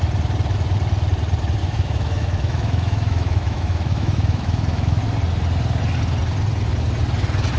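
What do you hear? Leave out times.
Engines of off-road jeeps running steadily at crawling speed, a continuous low rumble.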